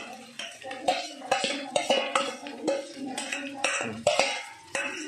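Metal spoon scraping and knocking against a stainless steel vessel as cooked rice is scooped out into a pan: a quick, irregular run of clinks and scrapes, about two or three a second.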